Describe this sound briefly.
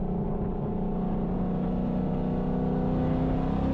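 Cabin sound of a 2013 Mustang GT's 5.0-litre V8 under full throttle from a standing start.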